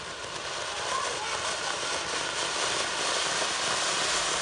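Ground fountain firework (flowerpot type) spraying sparks with a steady rushing hiss that grows slightly louder.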